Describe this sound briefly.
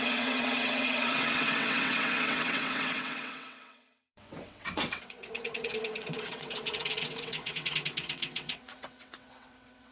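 Milling machine with an end mill cutting a stainless steel plate: a steady machining noise with the spindle's hum.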